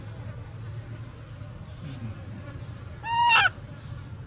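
A baby macaque gives one short, high-pitched cry about three seconds in, its pitch arching up and down, over a steady low hum.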